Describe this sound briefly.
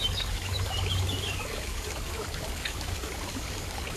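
Shallow water trickling steadily over small stones, with short bursts of bird chirping several times.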